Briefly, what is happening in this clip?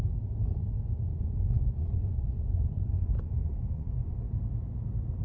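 Steady low rumble of a car driving, engine and tyres on a snow-covered road, heard inside the cabin. A few brief sharper sounds come through on top now and then.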